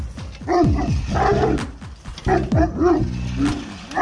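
English Mastiff barking and growling at a push reel lawn mower: a string of about five deep barks, each dropping sharply in pitch, with a drawn-out growl in the middle.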